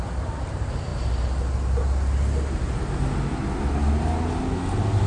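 Motorcycle engine idling amid street traffic noise, a steady low rumble.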